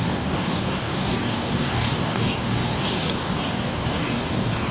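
Steady outdoor background noise with a low rumble, and a few faint, short, high chirps from about three seconds in.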